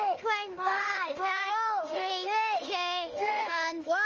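A group of children chanting a countdown together in unison, "five, four, three, two, one", their high voices overlapping.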